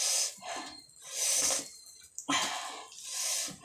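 A person breathing audibly while chewing: about four short, hissy breaths a second or so apart.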